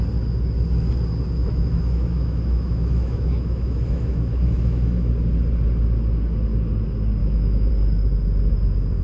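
Steady low rumble of road and engine noise from a car driving, heard from inside the cabin, with a thin, steady high whine over it.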